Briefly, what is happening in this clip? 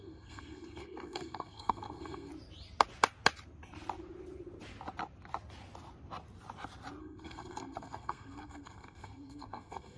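Clicks and taps of a plastic toy jeep being handled and turned over.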